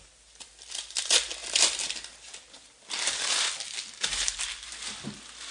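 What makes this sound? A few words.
card pack wrapper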